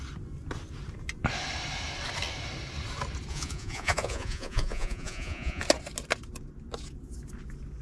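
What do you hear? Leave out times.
Objects being handled and set down.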